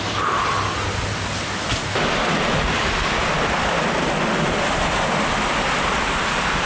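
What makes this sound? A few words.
stream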